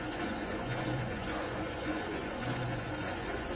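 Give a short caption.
Famag Grilletta spiral dough mixer running steadily at low speed (speed 3 of 10 on its inverter) with a constant motor hum while the spiral hook kneads a small batch of dough.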